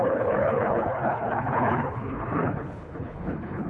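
Jet noise from a Saab J35 Draken's single RM6 afterburning turbojet as the fighter flies its display, a loud rushing roar with a steady tone at the start that grows quieter after about two seconds.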